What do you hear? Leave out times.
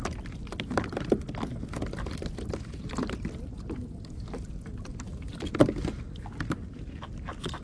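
Steady low rumble of wind and sea on the microphone, with frequent small knocks and taps as small fish are unhooked from a multi-hook line and dropped onto the plastic deck of a sit-on-top kayak.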